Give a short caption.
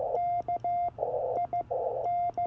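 CFT1 CW transceiver's speaker playing received Morse code: a single tone keyed on and off over a narrow band of receiver hiss.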